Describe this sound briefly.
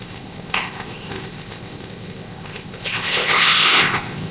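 Bread pizzas sizzling in butter on a hot non-stick tava, a steady frying hiss.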